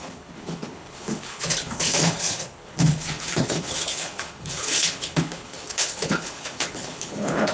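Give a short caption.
Packing tape being slit with a knife and a large cardboard monitor box being opened and handled: irregular scraping, tearing and rustling of cardboard, with knocks as the flaps and outer box are pulled up.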